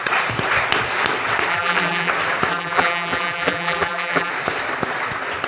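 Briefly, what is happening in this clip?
Audience applauding, many hands clapping in a dense patter that gradually dies down.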